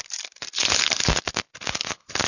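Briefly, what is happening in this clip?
Clear plastic bag crinkling and rustling as a paper instruction card is slid out of it, with a few sharp taps among the rustles.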